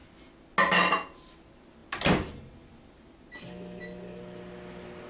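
Over-the-range microwave oven being started: a sharp clatter about half a second in, the door shut with a knock, two keypad beeps, then the oven starts running with a steady low hum.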